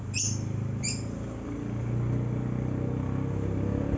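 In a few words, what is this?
bird, vehicle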